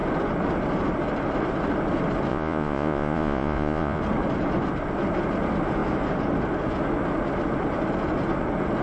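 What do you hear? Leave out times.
Steady rushing wind and road noise from a moving Lyric Graffiti e-bike, air buffeting the microphone over the hum of tyres on pavement.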